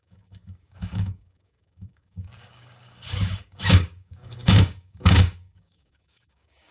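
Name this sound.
cordless screwdriver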